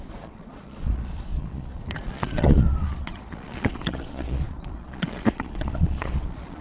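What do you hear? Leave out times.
Fly line being stripped in by hand through the rod rings on a fly rod.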